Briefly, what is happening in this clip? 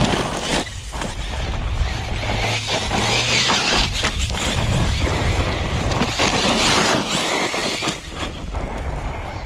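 Arrma Talion 6S RC truck's brushless electric motor and drivetrain whining as it runs across hard-packed dirt and gravel, with tyre and gravel noise, rising and falling with the throttle.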